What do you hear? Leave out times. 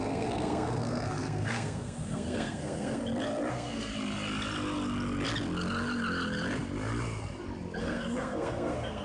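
Dirt bike engine revved hard again and again.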